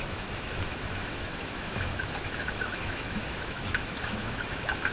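Choppy sea water lapping and splashing against the hull of a skin-on-frame kayak, a steady wash with a few light clicks of spray near the end.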